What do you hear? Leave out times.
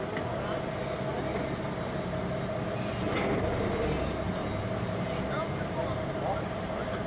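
A boat's engine idling with a steady hum.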